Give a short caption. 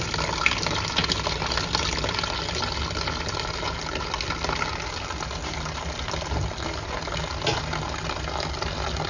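Kitchen faucet running a stream of water into a plastic mop bucket standing in a stainless steel sink, filling it with sudsy cleaning water.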